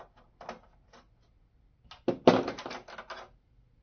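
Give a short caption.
Clicks, knocks and rattles of parts being handled and fitted inside an open computer tower's metal case.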